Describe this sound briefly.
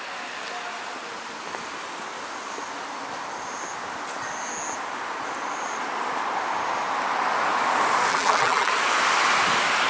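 A road vehicle passes on the street.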